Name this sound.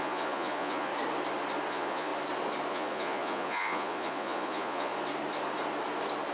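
oven timer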